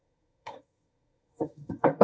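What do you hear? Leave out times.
Bursts of metallic clicking and rattling from an adjustable wrench tightening the locking ring of a bullet seating die in an RCBS reloading press.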